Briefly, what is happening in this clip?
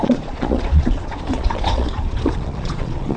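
Dogs chewing and crunching frozen raw chicken and mackerel from their bowls: a run of irregular crunches and clicks.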